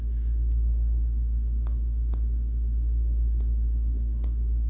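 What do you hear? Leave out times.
Steady low background hum, with a few faint clicks scattered through it.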